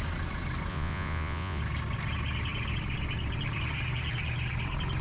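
Diesel 4WD engine running steadily at low revs.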